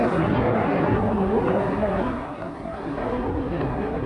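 Wind buffeting the microphone of a head-mounted action camera while riding a bicycle: a rushing noise that surges in just after the start and eases a little about two seconds in.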